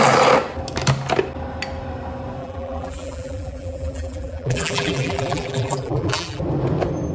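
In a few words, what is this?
coffee grinder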